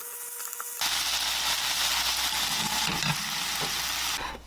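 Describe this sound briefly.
Bok choy and chicken stir-frying in a pan, stirred with a wooden spoon.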